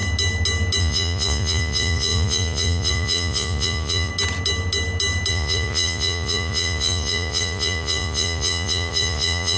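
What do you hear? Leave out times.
Mechanical railroad crossing bell ringing with a fast, even run of hammer strikes on its gong.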